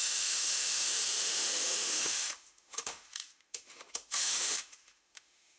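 Cordless drill driving a number 14 self-drilling sheet metal screw into the steel of a garage door, spinning at high speed for about two and a half seconds, then stopping. A few sharp clicks follow, then a second short burst of the drill as the screw is snugged down.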